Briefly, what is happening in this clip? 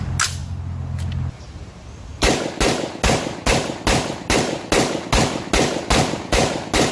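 Inter Ordnance M215 AR pistol with a 7.5-inch barrel, chambered in 5.56 NATO, fired rapidly in semi-automatic.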